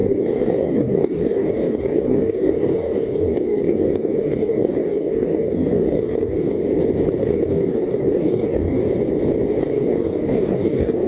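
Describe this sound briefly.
A car on the move, heard as a steady, muffled rush of wind, road and engine noise picked up by a camera mounted outside on the bonnet.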